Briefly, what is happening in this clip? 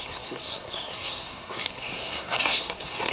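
Small birds chirping now and then, with a few soft rustles and clicks of leaves and a plastic packet being handled.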